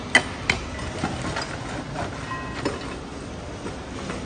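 Long-handled metal shovel raking burning charcoal in a steel grill trough: sharp clinks of charcoal lumps knocking together and against the metal, the two loudest in the first second, over a steady low background rumble.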